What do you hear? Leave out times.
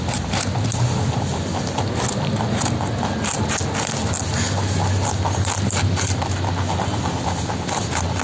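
Two rabbits gnawing whole raw carrots.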